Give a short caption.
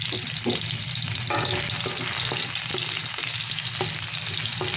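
Chopped garlic sizzling steadily in hot cooking oil in a metal wok, with a few clicks and scrapes of a spatula stirring it against the pan.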